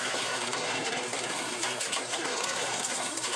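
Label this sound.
drill press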